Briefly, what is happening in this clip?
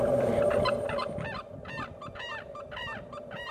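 Sarus crane calling.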